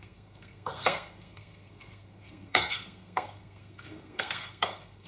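Spoon clinking and scraping against a bowl in a handful of short, irregular strokes as raw chicken pieces are mixed with pepper, salt and turmeric.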